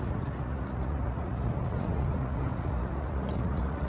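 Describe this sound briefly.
Steady low rumble of wheelchair wheels rolling over a concrete pier deck, with a few faint clicks.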